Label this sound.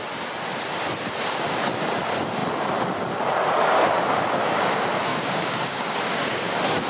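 ocean waves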